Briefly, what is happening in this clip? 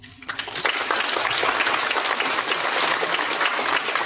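The last piano chord fades out.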